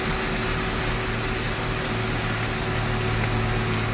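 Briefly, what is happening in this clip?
IHC (International Harvester) 1255 tractor's six-cylinder diesel engine running steadily under way on the road, heard from the driver's seat.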